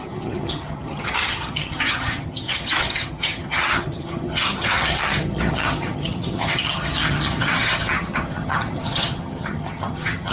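Plastic bag crinkling and rustling in irregular bursts as powder is shaken out of it into a container and the bag is then folded up, over a low steady hum.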